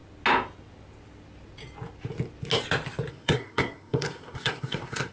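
One sharp knock about half a second in, then a metal spoon stirring a yogurt, spice and oil marinade in a glass bowl. It clinks and scrapes against the glass about two to three times a second from about two seconds in.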